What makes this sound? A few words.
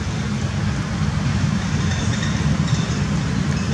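ambient rumble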